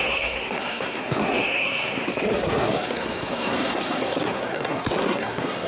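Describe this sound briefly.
Fireworks going off overhead.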